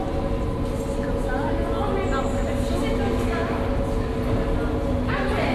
taormina cableway - mazzaro station
this cableway connects taormina with mazzaro bay. max 8 persons per cabin. people awaiting lift to taormina.
Taormina ME, Italy, November 2009